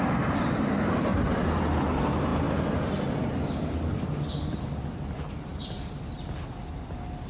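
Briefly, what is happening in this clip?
A vehicle passes by.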